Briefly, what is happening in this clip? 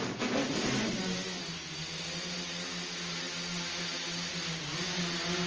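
Quadrotor's electric motors and propellers whirring.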